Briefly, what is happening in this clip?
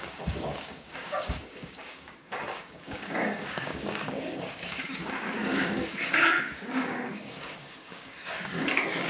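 French Bulldog puppies and their mother play-fighting.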